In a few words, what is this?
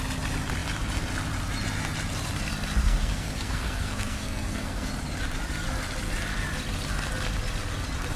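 engine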